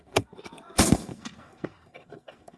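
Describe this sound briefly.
Scissors cutting packing tape on a cardboard box close to the microphone.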